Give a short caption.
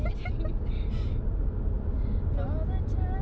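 Steady low road rumble inside a moving car's cabin, under women talking.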